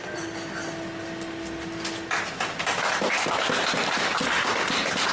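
A faint steady hum, then an audience bursts into applause a little over two seconds in, many hands clapping densely.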